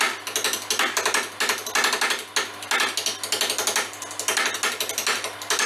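Carbide cutter chipping at a split olive-wood blank spinning on a wood lathe: a rapid, dense chatter of the tool striking the still out-of-round wood while roughing it to a cylinder, over a steady low hum.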